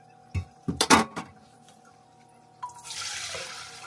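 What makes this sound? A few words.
pouring liquid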